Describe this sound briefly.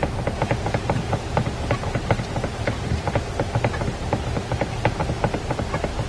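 Light, rapid, irregular ticking and clicking as a screwdriver turns small screws into the body of a Penn Clash II 2000 spinning reel.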